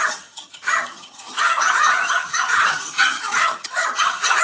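A pack of Pomeranians yapping and barking over one another: a few separate barks at first, then from about a second and a half in a dense, steady chorus of high yaps.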